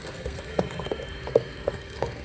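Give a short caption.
Water being poured into an IKEA stainless-steel vacuum flask through its plastic neck: a steady trickle with many short splashes and drips scattered through it.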